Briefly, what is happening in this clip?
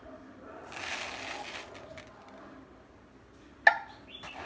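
Raw rice grains poured from a tin can into a plastic bowl.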